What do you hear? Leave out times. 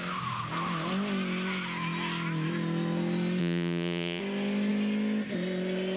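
Rally car engines at full throttle, accelerating hard through the gears.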